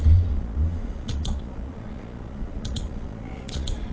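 Sharp clicks of computer input at a desk: one at the start with a dull low thud, then three quick pairs of clicks spaced about a second apart.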